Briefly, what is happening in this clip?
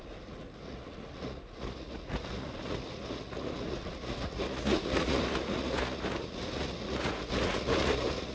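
Strong wind rushing over a helmet camera's microphone as a skier descends, mixed with the crackle of skis scraping over wind-crusted snow.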